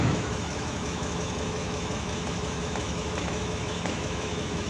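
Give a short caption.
A TCM forklift's engine running steadily as the forklift creeps forward with a heavy load on its forks.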